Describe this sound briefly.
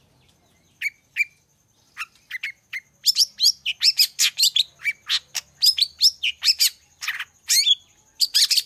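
Long-tailed shrike (cendet) singing: rapid runs of short, sharp chattering notes.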